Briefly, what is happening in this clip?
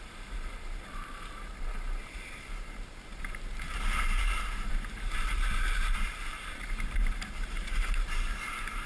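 Snow hissing and scraping under a rider going down a ski slope.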